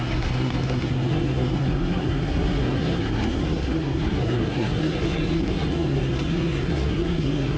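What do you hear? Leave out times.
TVS Apache RTR 200 4V's single-cylinder engine running at a steady high rpm at highway cruising speed, its note holding pitch throughout, over steady wind and road noise.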